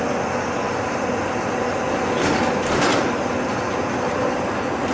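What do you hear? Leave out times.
Inside a city bus on the move: the steady drone of its engine and drivetrain with road noise, carrying a steady whine.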